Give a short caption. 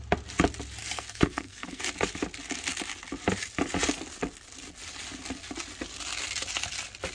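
Clear plastic packaging wrap crinkling and crackling as it is pulled and bunched off a new RC truck by hand.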